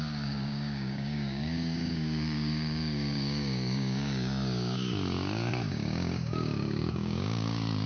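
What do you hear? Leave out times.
Underbone motorcycle engine revving hard under load, its pitch rising and falling with the throttle as it climbs a steep dirt hill.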